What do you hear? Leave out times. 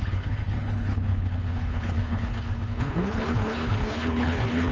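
Snowmobile engine running under way on a trail, over a steady low rumble.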